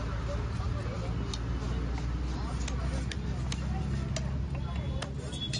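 Heavy cleaver chopping wahoo into chunks on a wooden chopping log: sharp knocks at uneven intervals, roughly one a second. Under them run a steady low rumble and voices.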